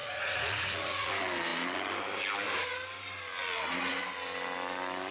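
Goblin 700 radio-controlled helicopter with a three-blade main rotor flying overhead: motor and rotor whine that dips and rises in pitch several times as it passes and manoeuvres, with brief louder rushes of rotor noise.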